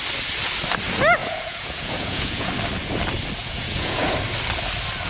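Wind buffeting an action camera's microphone, a steady low rumble with a snowboard scraping over snow. A short rising vocal sound comes about a second in.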